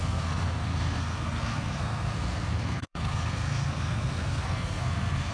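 Gas welding torch flame hissing steadily against a scooter's exhaust silencer during a weld repair, over a steady low rumble. The sound cuts out for an instant about three seconds in.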